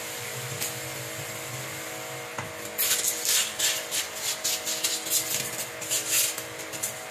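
Thin plastic bottle handled and squeezed at a sink: a run of short crinkling crackles from about two and a half seconds in, over a steady faint hum.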